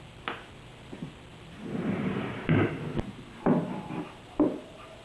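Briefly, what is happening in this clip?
Knocks and clacks of a shop-made circular saw guide base, plywood with oak strips and aluminium angle rails, being handled and set down on a plywood work table.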